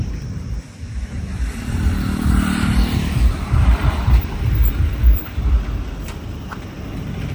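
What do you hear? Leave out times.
A road vehicle driving past.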